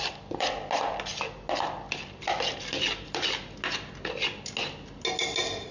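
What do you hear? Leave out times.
A metal spoon scraping and tapping against a plastic bowl over and over, knocking washed split pigeon peas (arhar dal) out of it into an aluminium pressure cooker.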